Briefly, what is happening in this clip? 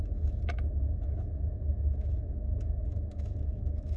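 Rolling paper being handled and twisted as a joint is rolled by hand.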